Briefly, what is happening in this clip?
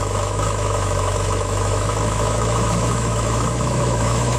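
Truck engine idling steadily, a recorded engine sound laid over a plastic toy dump truck being played with.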